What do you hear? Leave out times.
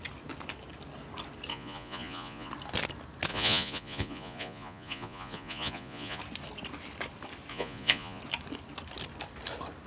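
Close-miked eating sounds: scattered crunches, clicks and chewing as crispy sisig and fried fish are eaten by hand.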